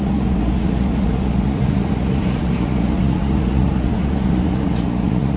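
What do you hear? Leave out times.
Inside an MTR Island Line Q-Train car: the steady hum and rumble of the electric train running.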